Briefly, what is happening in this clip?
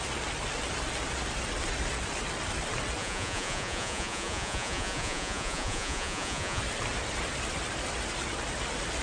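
Heavy rain falling steadily.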